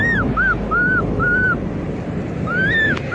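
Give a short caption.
Baby long-tailed macaque crying: short, high cries that rise and fall in pitch, in two runs of four with a pause between.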